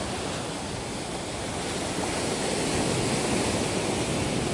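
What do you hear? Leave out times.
Sea surf breaking and washing up a sandy beach.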